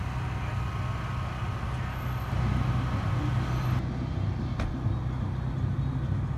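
A motor vehicle's engine idling, a steady low rumble.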